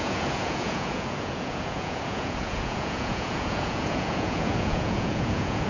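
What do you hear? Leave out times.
Ocean surf breaking on the shore.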